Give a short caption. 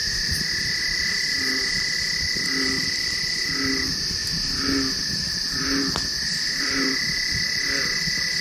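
Bullfrogs calling.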